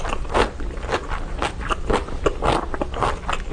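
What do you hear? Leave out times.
Close-miked eating of stir-fried pork tripe, sundae and glass noodles with kimchi.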